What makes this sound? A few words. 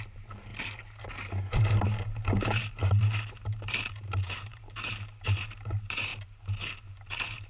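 footsteps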